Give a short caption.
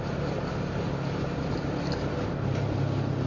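Motorcycle engine running at a cruise, its note swelling a few times with the throttle, with wind rushing over the microphone.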